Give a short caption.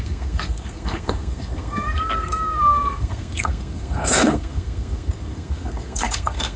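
Soft chewing of jjajang noodles, with wet mouth clicks throughout.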